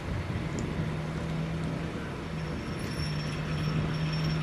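A vehicle engine running at a steady low hum that drops out briefly midway, with a faint high whine over it in the second half.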